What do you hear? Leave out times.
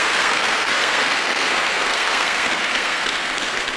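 Audience applauding.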